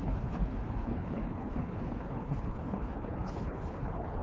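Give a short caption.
Steady noise of road traffic on a busy main road, cars and heavier vehicles passing, with a few faint clicks.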